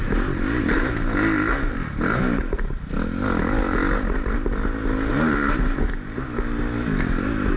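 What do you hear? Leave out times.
Dirt bike engine being ridden hard on a woods trail, its revs rising and falling over and over as the rider works the throttle.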